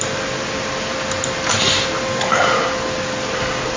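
A few faint computer mouse clicks over a steady low hum, the loudest about one and a half seconds in.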